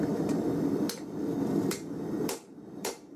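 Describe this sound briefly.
Hand hammer striking a hot round steel bar held in a spring fuller on the anvil, fullering a neck into it. Sharp, ringing blows come in quick runs of three or four, with a steady low rushing noise under most of it that drops away during the clearest runs.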